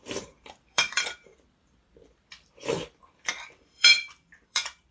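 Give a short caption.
Metal spoon clinking and scraping against a porcelain soup bowl in scattered, irregular strikes, with chewing of dumplings and rice cakes in between.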